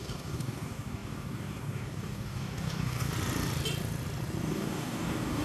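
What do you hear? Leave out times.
Motorcycle engine running on the move with road and wind noise.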